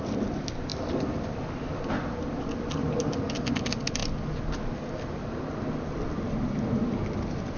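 A flexible fillet knife slicing along a fish's spine, its blade ticking and scraping against the backbone in scattered small clicks, most of them about two and a half to four seconds in. Under it runs a steady low rumble.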